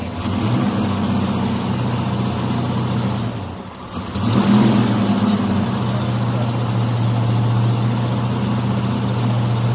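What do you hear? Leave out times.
Car engine running at low speed with a steady low hum.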